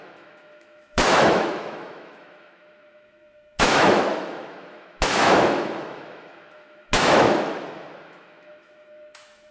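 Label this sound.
rifle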